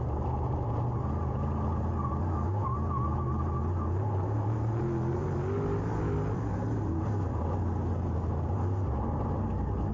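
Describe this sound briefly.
Dirt late model race car's V8 engine heard from inside the cockpit under racing load.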